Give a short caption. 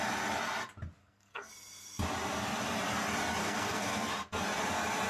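Heat gun blowing hot air to shrink heat-shrink sleeving over a crimped cable joint, a steady motor-and-fan noise run in bursts.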